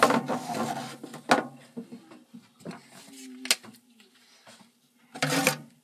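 A plastic small-engine cover being scrubbed and handled in a solvent-tank parts washer with foaming engine degreaser. Rubbing for about a second and a half, then a few knocks and a short clatter as the part is set down and moved against the tank.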